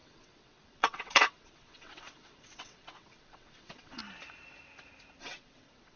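Stainless steel coffee pot and insulated carafe being handled, with light metal clinks and knocks: two sharp clinks about a second in, then a few softer rattles.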